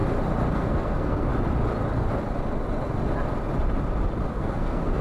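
Motorcycle on the move: a steady, loud rumble of wind on the microphone mixed with engine and road noise.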